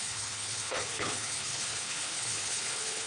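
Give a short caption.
Boiled fusilli pasta and chopped vegetables sizzling in hot oil in a frying pan while being stirred and tossed with a spatula. A steady sizzle runs under irregular scrapes and knocks of the spatula against the pan.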